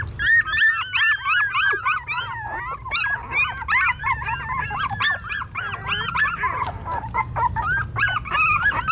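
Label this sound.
puppy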